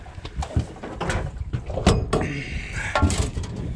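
A few sharp knocks and clunks on an aluminium boat over a low, steady rumble.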